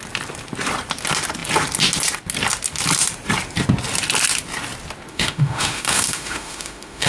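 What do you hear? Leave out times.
Crunchy foam-bead slime being squeezed, stretched and pressed by hand, giving irregular bursts of crackling and crunching with short pauses between them.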